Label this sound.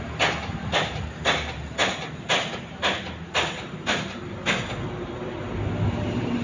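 knocking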